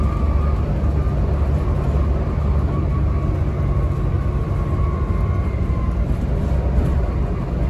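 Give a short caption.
Volvo B7TL double-decker bus heard from inside, its six-cylinder diesel and drivetrain running under way with a steady low rumble and a faint whine.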